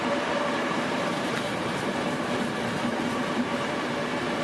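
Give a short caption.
Trenitalia E464 electric locomotive and its passenger coaches running through a station.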